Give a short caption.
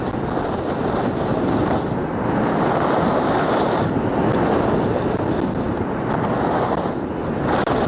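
Skiing downhill heard from a camera worn by the skier.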